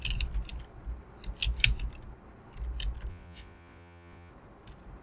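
Computer keyboard typing: a run of irregular keystroke clicks that thins out about three and a half seconds in.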